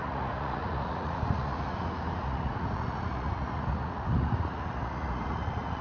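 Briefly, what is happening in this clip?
Steady hum of a Skydio R1 quadcopter's propellers in flight, over a broad outdoor noise.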